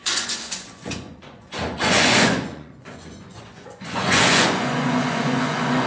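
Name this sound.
power drill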